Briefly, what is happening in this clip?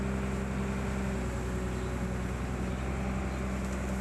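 An excavator's diesel engine running steadily under load, heard from the cab as the arm digs silt out of a drain. A higher whine comes and goes as the arm moves, with occasional faint knocks.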